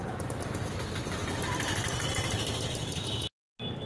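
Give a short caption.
Busy town-street traffic with motorcycles and auto-rickshaws running past, and several short vehicle-horn toots over the steady rumble.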